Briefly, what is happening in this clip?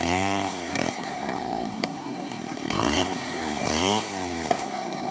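Stihl two-stroke chainsaw revved again and again.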